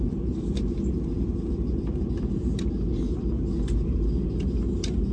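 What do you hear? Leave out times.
Cabin noise of a Boeing 737-800 rolling on the ground after landing: a loud, steady low rumble of its CFM56 engines and wheels, with a few sharp clicks spread through it.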